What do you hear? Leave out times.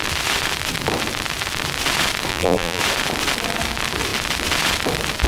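Soft footsteps going down carpeted stairs, a few dull low thumps over a steady hiss, with scattered light clicks.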